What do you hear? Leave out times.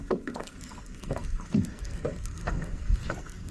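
Scattered light knocks and clicks on a small fishing boat, with water lapping at the hull.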